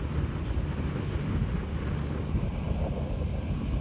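Wind buffeting the microphone: a loud, uneven low rumble with no steady tone.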